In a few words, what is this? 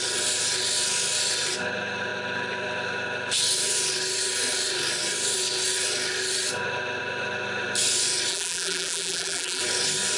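disc sander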